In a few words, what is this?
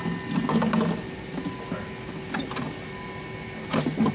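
plastic bottle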